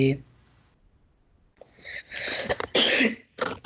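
A person coughing a few times, short rough bursts with the loudest about three seconds in.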